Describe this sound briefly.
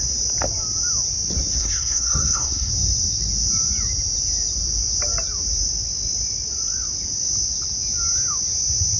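Steady high-pitched insect chorus over low wind rumble.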